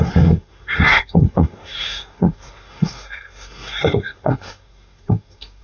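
Person doing knee push-ups on carpet: short, hard breaths mixed with soft knocks and rustles of hands, knees and clothing, in irregular bursts with quiet gaps between.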